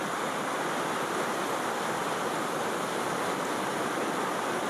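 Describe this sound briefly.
Whitewater rapids rushing, a loud, steady roar of churning water.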